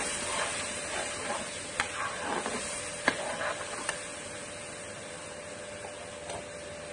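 Onion-tomato-ginger-garlic purée sizzling in hot mustard oil in a kadhai while a slotted spatula stirs it, clicking against the pan a few times in the first half. The sizzle slowly fades with the gas flame turned low.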